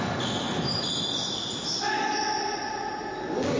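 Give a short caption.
Basketball bouncing on an indoor court, with short high sneaker squeaks and players' shouts echoing around the gym.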